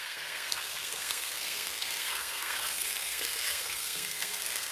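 Sliced potatoes sizzling and frying in a pot with a steady hiss, while a silicone spatula turns them.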